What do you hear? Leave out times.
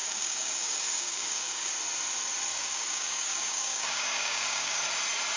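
A SCAD 700 band sawmill, driven by an electric motor, runs steadily while its band blade cuts lengthwise through a log.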